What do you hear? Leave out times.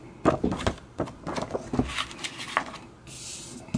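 Paper leaflets from a DVD case being handled and shuffled: rustling, with many short sharp clicks and taps.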